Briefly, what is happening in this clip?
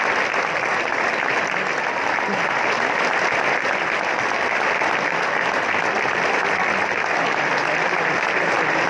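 A large theatre audience of about 2,500 applauding in a standing ovation: dense, continuous clapping with voices mixed in, steady throughout.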